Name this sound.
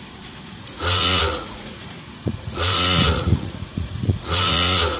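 drill press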